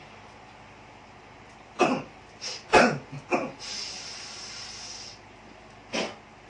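A man in a possession trance makes harsh, cough-like grunts several times about one and a half to three and a half seconds in. A long hiss of breath follows, then one more grunt near the end.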